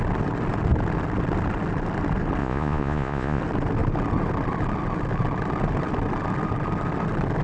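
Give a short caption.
RC car driving on asphalt, heard from on board: steady rumble of tyres on the rough road with a faint motor whine.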